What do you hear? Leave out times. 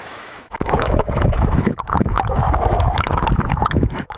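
Water splashing and gurgling close to a phone's microphone.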